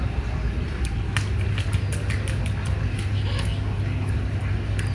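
Small bare feet slapping and splashing through shallow rainwater puddles on wet concrete: a run of irregular little splats starting about a second in, over a steady low hum.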